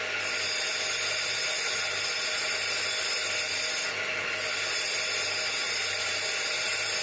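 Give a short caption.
Bench grinder motor running steadily while a small nagasui agate stone is pressed against its spinning wheel, making a continuous gritty grinding hiss as the stone is shaped into an oval.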